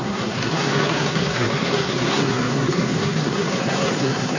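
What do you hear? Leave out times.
Automatic car wash heard from inside the car.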